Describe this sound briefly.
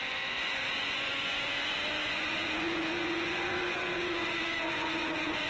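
Sport motorcycle's engine running hard at high revs, heard from an onboard camera under heavy wind rush.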